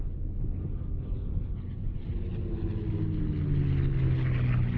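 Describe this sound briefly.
Piston-engined fighter, a P-51 Mustang with a Merlin V-12, flying past.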